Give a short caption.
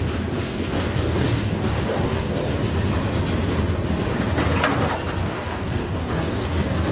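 Freight train of loaded rock hopper cars rolling past with a steady rumble, the wheels clicking over the rail joints.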